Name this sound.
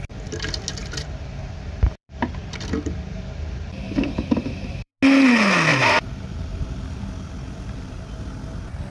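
mixer grinder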